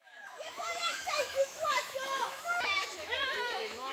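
A group of children chattering and calling out, several high voices overlapping, starting a moment after a brief silence.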